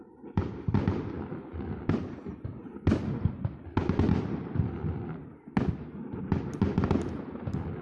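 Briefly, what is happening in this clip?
Aerial firework shells bursting.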